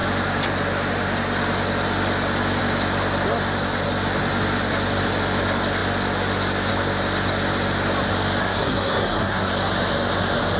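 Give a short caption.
Tractor-driven multicrop thresher running steadily: the tractor engine and the spinning threshing drum and fans make one loud, even mechanical drone with a constant hum beneath it.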